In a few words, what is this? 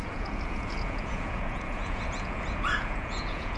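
dog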